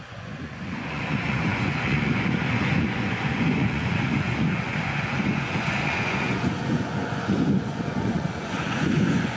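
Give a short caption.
Holmer T4-30 self-propelled sugar beet harvester running, with a steady high whine over the machinery noise and wind gusting on the microphone.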